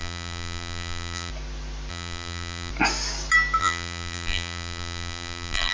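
A few sharp clinks of a kitchen utensil against a mixing bowl, with a short ringing tone: a cluster about three seconds in and another near the end, with low room tone before them.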